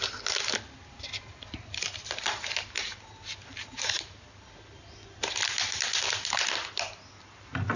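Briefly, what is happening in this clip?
Plastic chocolate-bar wrappers, Cadbury Dairy Milk Silk Bubbly, crinkling and being torn open by hand in irregular bursts of crackling rustle. There are a couple of soft knocks.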